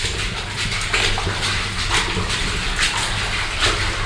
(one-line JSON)
{"title": "stolzembourg, old copper mine, drift walk", "date": "2011-08-09 22:38:00", "description": "Walking inside the low tunnel of the copper mine. stepping through ankle high water, occassionaly hitting the helmet against the stone ceiling.\nStolzemburg, alte Kupfermine, Weg\nGang in den unteren Tunnel der Kupfermine. Stapfen durch knöcheltiefes Wasser, von Zeit zu Zeit schlägt der Schutzhelm gegen die Steindecke.\nStolzembourg, ancienne mine de cuivre, promenade dans la galerie\nEn marche dans le bas tunnel de la mine de cuivre, les pas à travers des flaques qui montent jusqu’aux chevilles, de temps en temps le casque qui cogne contre le plafond en pierre.\nProject - Klangraum Our - topographic field recordings, sound objects and social ambiences", "latitude": "49.97", "longitude": "6.16", "altitude": "284", "timezone": "Europe/Luxembourg"}